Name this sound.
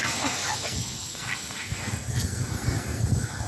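waterfowl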